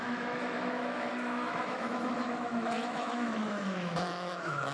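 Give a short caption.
BMW E36 3 Series Compact being drifted: its engine revs climb and fall again and again as the throttle is worked, over the squeal of its sliding rear tyres.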